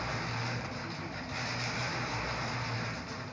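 ZUBR electric concrete mixer running with its drum turning: a steady whirring noise over a low motor hum.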